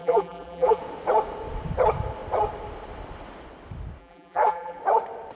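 A Jämtland spitz moose dog barking at a moose it is holding at bay. The barks come in quick succession, about twice a second, then pause for about two seconds before two more.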